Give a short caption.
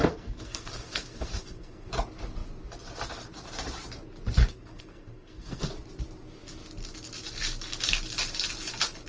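Hands handling a box of trading card packs and the packs themselves on a tabletop: scattered knocks and taps as the box and packs are moved and set down.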